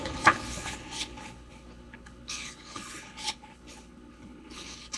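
Glossy photobook pages being handled and turned by hand: faint paper rustles and soft taps, with one sharper tick about half a second in.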